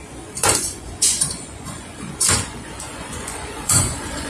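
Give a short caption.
Scattered sharp metallic clicks and clinks as the sheet-metal frame and parts of a Ricoh 5001/5002 copier fuser unit are handled by hand.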